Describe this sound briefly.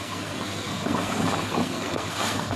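Broth boiling in a ramyeon pot over a gas burner: a steady bubbling hiss with scattered light clicks and taps.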